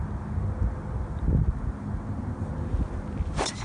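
A driver striking a golf ball off the tee: one sharp, short crack near the end, over steady low background noise.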